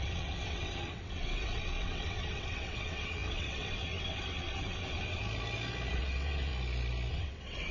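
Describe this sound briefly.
Diesel engine of a truck-mounted water well drilling rig running steadily under a high whine. Its low hum steps up and down a few times.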